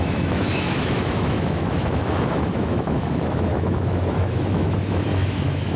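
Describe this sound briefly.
Steady wind rush buffeting the microphone of a motorcycle riding at road speed, with engine and road noise underneath.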